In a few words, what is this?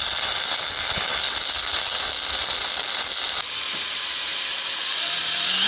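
hammer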